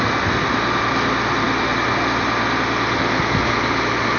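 Diesel engine of a Mercedes-Benz concrete pump truck running steadily with an even, unbroken hum.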